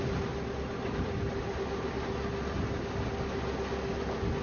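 Excursion boat under way: its engine runs with a steady drone and a constant hum, over low rumbling wind on the microphone.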